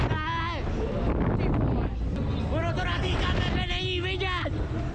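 A rider yelling on a fairground thrill ride: several drawn-out yells with wavering pitch, over a steady rush of wind buffeting the onboard microphone.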